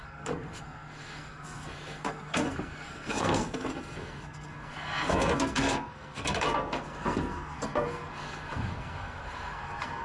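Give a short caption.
Irregular clunks, taps and scrapes of hands working over a grain dryer's electric motor and metal housing.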